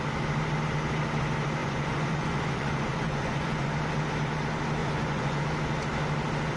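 Steady drone of a ship's running machinery: a constant low hum with fainter steady higher tones over an even wash of noise.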